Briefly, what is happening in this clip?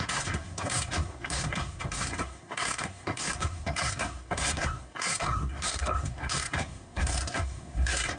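Ratchet clicking as it is worked back and forth to tighten a press tool, drawing a new swingarm bearing into the aluminium swingarm pivot of a Suzuki Hayabusa.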